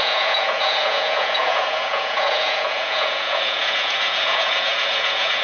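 Three-rail O-gauge model trains running on the layout track: a steady rushing hiss of wheels and motors with light mechanical clatter, and a quick run of faint ticks about four seconds in.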